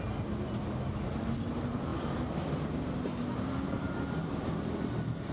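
A steady, loud, low mechanical rumble, like running engines, with faint hum tones that drift slowly in pitch.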